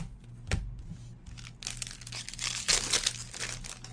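Trading cards being handled and sorted by hand: two light clicks early on, then a crinkling, rustling shuffle through the last two seconds.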